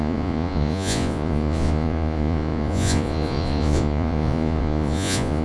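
Trading cards sliding against each other as single cards are moved through a hand-held deck: a few soft swishes about every two seconds, over a faint steady low hum.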